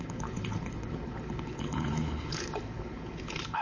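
A man drinking from a plastic water bottle: swallowing and small mouth clicks and bottle crackles, then a short, loud vocal sound near the end.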